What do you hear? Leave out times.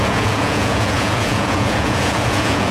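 Passenger train coach running on the rails, heard from on board: a loud, steady mix of noises with a few sharp clacks and no regular chug-chug rhythm.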